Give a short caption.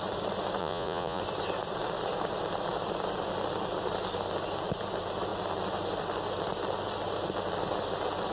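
Steady hiss with faint crackle from an old optical film soundtrack.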